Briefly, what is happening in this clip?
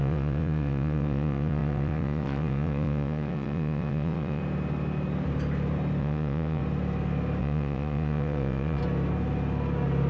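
John Deere 490E excavator's diesel engine running steadily while the arm digs, heard from the operator's seat. A few sharp clicks and knocks stand out over it.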